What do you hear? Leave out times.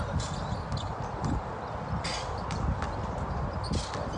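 Basketball bouncing on an outdoor court: irregular sharp thumps and taps.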